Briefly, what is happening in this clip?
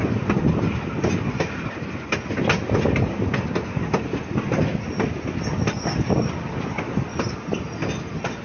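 Railroad cars rolling along the track, heard from an open gondola car: a steady rumble with scattered clicks from the rails.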